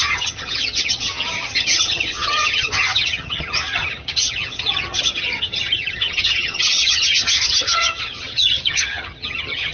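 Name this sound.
budgerigar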